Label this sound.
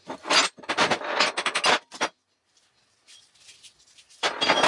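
metal parts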